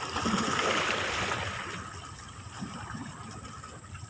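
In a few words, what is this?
waves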